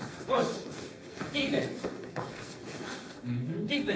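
Speech: a voice calling out short words about a second apart, in the rhythm of called drill commands.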